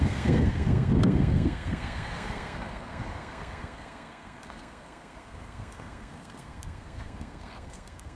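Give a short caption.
A car driving past close by.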